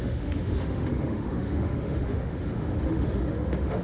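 Street ambience in a busy pedestrian lane: a steady low rumble with a few faint clicks.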